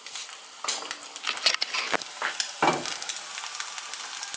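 An egg frying in oil in a cast iron frying pan: a steady sizzle, with a few short taps and clicks about one, two and three seconds in.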